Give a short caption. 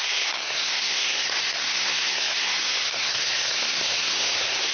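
Whole shrimp deep-frying in a wok of hot oil: a steady, dense sizzle with scattered sharp pops and crackles.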